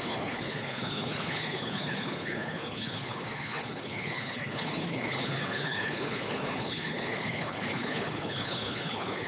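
Steady mechanical din with short, wavering high metallic squeals coming and going, like steel wheels or machinery grinding under load.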